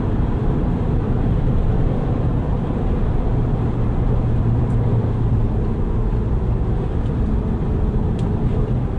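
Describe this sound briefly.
In-cab sound of a 2023 Chevrolet Silverado 1500 ZR2 Bison cruising at about 50 mph: a steady rumble from its 33-inch off-road tyres with a low hum from the 6.2-litre V8 underneath.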